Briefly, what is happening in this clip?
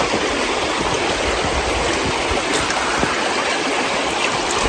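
Shallow river running steadily over shale bedrock, a constant rushing.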